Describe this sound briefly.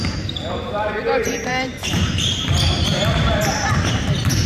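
Basketball dribbled on a hardwood gym floor, its bounces coming in runs of thumps, amid voices of players and spectators echoing in a large gym.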